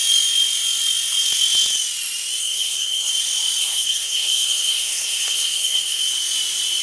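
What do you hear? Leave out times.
Toy remote-control micro helicopter's small electric rotor motors whining high and steady, the pitch dipping and rising slightly with throttle.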